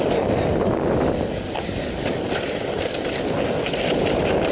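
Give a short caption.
Mountain bike riding down a rocky dirt trail: knobby tyres rolling and crunching over roots and stones, with the bike rattling over the bumps.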